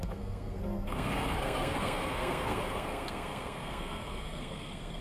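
A sudden loud rushing, scraping noise begins about a second in over a vehicle's low rumble, then holds and slowly fades as a dump truck skids sideways across a wet tunnel road.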